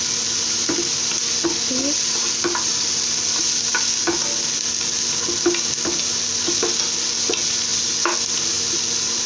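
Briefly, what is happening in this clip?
Chopped onions sizzling as they fry in oil in a non-stick pot, with a steady hiss. A wooden spatula stirs them, scraping and tapping against the pan in short, irregular clicks.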